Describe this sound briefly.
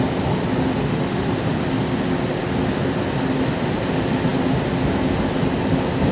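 Taiwan Railways Chu-Kuang express passenger carriages rolling past a station platform, a steady running noise of wheels on rails with a steady low hum throughout.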